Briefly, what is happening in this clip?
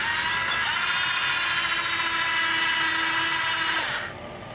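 Electric track-drive motors and gearboxes of a tracked RC crawler built on a Huina 1550 RC excavator undercarriage, whining as it drives. The whine cuts out several times and slides up in pitch each time it starts again.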